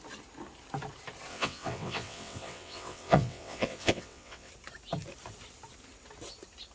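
Scattered light knocks and clicks from a WET sensor probe being handled and dipped into a plastic nutrient-solution mixing tank.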